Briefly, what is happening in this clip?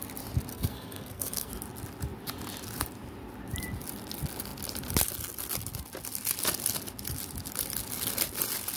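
Clear plastic shrink-wrap being torn and peeled off a DVD case by hand, crinkling and crackling irregularly with scattered sharp clicks.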